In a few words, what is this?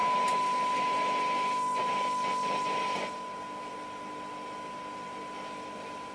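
radio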